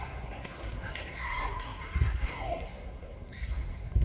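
Badminton rally in a large hall: rackets strike the shuttlecock several times with sharp cracks, while court shoes squeak on the floor in short arching squeals over the thud of footfalls.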